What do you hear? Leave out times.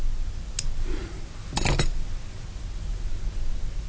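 Fly-tying scissors clicking.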